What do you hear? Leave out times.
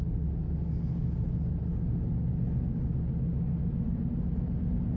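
A moving car heard from inside its cabin: a steady low rumble of road and engine noise with a constant hum.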